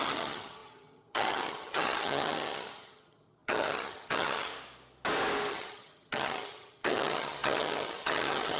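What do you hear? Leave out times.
Hammer striking the steel slats and frame of a torch cutting table.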